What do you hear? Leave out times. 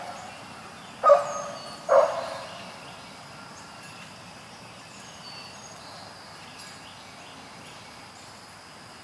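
A rabbit dog barking as it runs a rabbit's trail.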